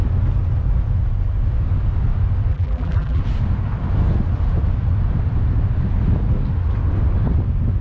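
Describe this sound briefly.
A car driving along: steady low rumble of wind buffeting the microphone together with road and tyre noise.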